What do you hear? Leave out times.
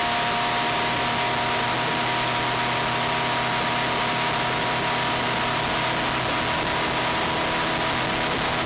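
Suzuki 15 hp outboard motor running steadily at speed.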